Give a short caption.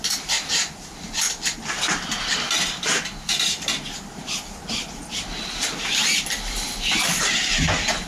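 Scattered small metallic clicks and clinks of hands working at a mountain bike's handlebar controls and cables, during a cable replacement.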